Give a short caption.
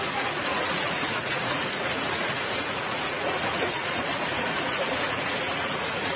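Hail and torrential rain pelting down during a severe thunderstorm: a dense, steady rush of noise that never lets up.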